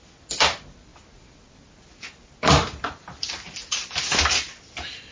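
Handling noises: a sharp click about half a second in, a louder knock at about two and a half seconds, then a second or so of clattering and rustling as cables and parts are picked up and moved.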